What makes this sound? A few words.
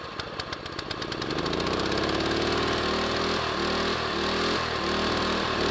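small gas engine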